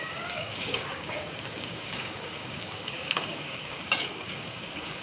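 Ridge gourd pakoras sizzling as they deep-fry in hot oil, with a metal slotted skimmer clinking sharply against the pan a few times as they are turned.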